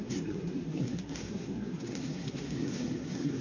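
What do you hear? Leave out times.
Moving train running along the track, a steady low rumble with occasional sharp clicks from the wheels on the rails.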